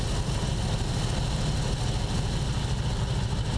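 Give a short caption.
Ford Tri-Motor's three radial engines running at low power during taxi, heard from inside the cockpit as a steady low drone.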